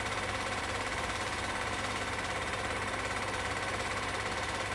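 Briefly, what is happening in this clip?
Cine film projector running, its intermittent film-advance mechanism giving a rapid, even, steady clatter over a hiss.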